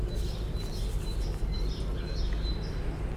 Grünau, Berlin, Deutschland - BVG ferry station
Grünau, pier of a Berlin public transport ferry station, boat arrives, people with bikes entering, pier ambience
(SD702, DPA4060)